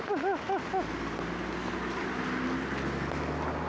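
Cars driving through an intersection on wet pavement: a steady wash of tyre and engine noise, with a low engine hum that swells from about a second in. A single sharp click sounds near the end.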